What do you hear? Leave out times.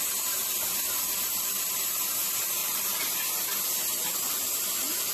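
Steam locomotive hissing steadily as steam escapes.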